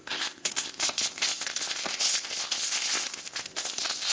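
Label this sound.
foil wrapper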